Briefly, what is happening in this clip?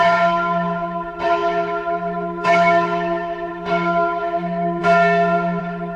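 Bell 3 of a six-bell church peal ringing alone, a bronze church bell.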